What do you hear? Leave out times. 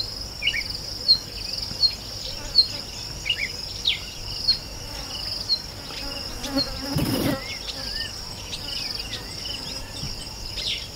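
Insect chorus: a steady high-pitched chirring.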